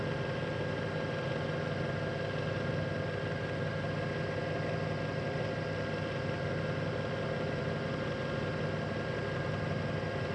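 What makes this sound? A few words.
milling machine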